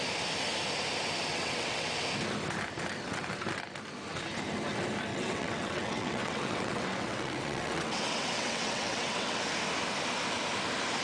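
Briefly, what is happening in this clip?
Cockpit noise of a Piper PA-28-180 Cherokee (Embraer Tupi) at takeoff power: the 180-hp four-cylinder Lycoming engine and propeller drone steadily through the takeoff run and climb.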